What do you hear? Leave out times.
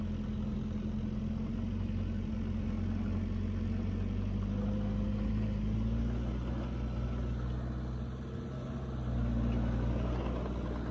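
Bulldozer's heavy diesel engine running steadily.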